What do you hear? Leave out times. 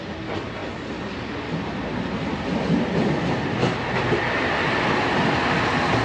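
A train running along a station platform.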